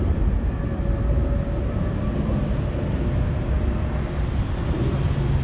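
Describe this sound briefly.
Old hearses driving past one after another: engines running and tyres on the road, a steady rumble of passing traffic.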